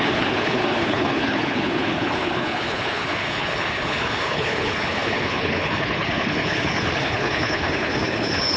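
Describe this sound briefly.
Pacific National freight train led by NR, DL and NR class diesel-electric locomotives passing close.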